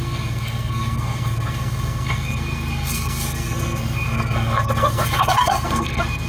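Chickens calling: a short burst of clucking about four and a half seconds in, with a sharp peak near its end, over a steady low hum.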